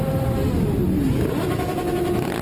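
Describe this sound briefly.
Several sport motorcycle engines revving at once, their pitches climbing and falling over one another in overlapping blips of the throttle.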